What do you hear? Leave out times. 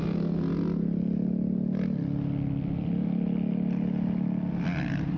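Motorcycle engine running at road speed.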